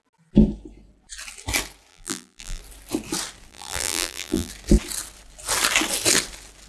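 Plastic cling film crinkling and rustling in irregular bursts as it is pulled around and pressed onto a loaf cake, after a single sharp thump about half a second in.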